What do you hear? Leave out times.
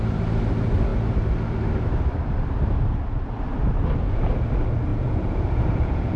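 Car driving along a city street: steady engine and tyre-on-road noise.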